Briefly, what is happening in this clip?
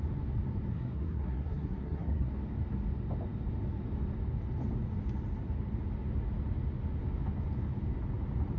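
Steady low road and tyre rumble with wind noise inside the cabin of an Ora Good Cat electric car cruising at highway speed, with no engine sound.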